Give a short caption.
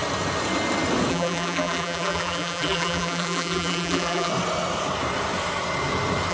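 Radio-controlled model construction machines running, a steady mechanical whir with no pauses.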